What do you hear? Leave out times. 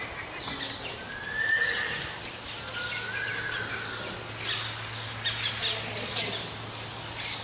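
Horse being ridden over a sand arena floor: scattered hoofbeats.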